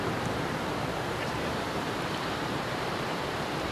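Water running steadily: a loud, even hiss with no breaks and no rise and fall.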